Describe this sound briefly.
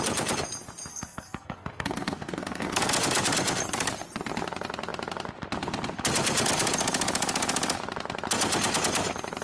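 Tank-mounted machine gun firing in bursts.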